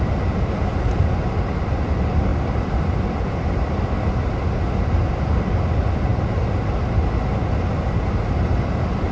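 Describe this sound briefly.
Steady low rumble of idling engines heard inside a stationary car's cabin, with no distinct events.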